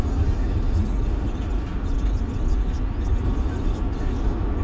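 Road and engine noise of a car being driven, a steady low rumble.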